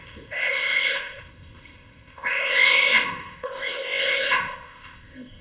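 A man imitating a goat's bleat with his voice: three long, wavering bleats.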